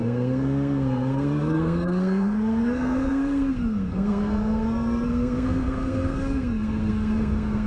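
Kawasaki ZX-6R inline-four sport bike engine accelerating away through the gears, its pitch climbing, with upshifts about three and a half and six and a half seconds in, then holding a steady note at cruising speed.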